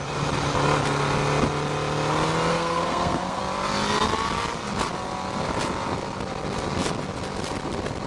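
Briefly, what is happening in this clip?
Honda CBR600F2 inline-four engine pulling up through the gears.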